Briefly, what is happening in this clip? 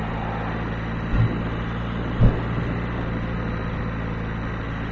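Can-Am Spyder three-wheeler engine running at a steady cruise, a constant hum with road and wind noise.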